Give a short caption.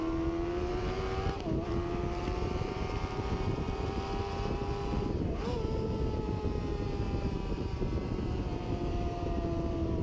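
Onboard sound of a sportbike engine running hard at high revs. The pitch falls, holds.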